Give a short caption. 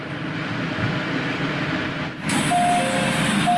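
Electric commuter train running slowly into a station platform, a steady rolling noise heard from inside.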